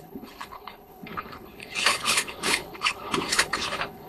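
Metal canning lids and screw bands clinking and scraping against glass mason jars as they are fitted and screwed on. A scatter of small clicks, busiest in the second half.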